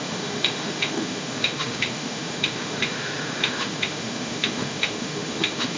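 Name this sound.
clock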